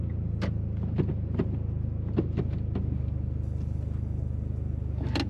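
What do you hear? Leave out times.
Mitsubishi Lancer Evolution X's turbocharged four-cylinder idling steadily, heard from inside the cabin, with scattered clicks and knocks.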